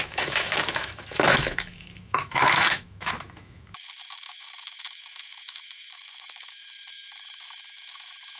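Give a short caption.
Hands sorting crocodile-clip leads, wires and plastic battery holders into plastic storage trays.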